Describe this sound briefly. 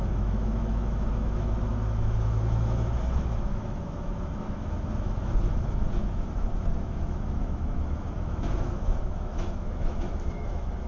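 Scania N230UD bus's five-cylinder diesel engine running, heard from inside the passenger saloon.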